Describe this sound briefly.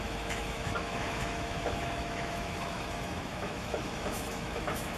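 Steady low rumble of a container ship's engines passing close.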